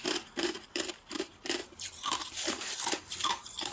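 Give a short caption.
Crushed ice being crunched between the teeth close to the microphone: a rapid, continuous run of crisp cracks and crunches.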